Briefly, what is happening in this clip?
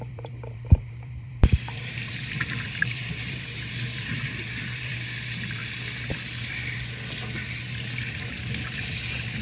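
A few sharp knocks and clicks.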